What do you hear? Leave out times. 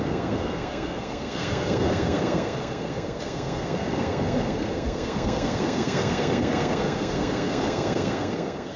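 Ocean-wave ambience.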